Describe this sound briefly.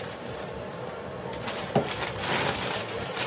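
A plastic bag crinkling and rustling in irregular bursts as it is handled and opened.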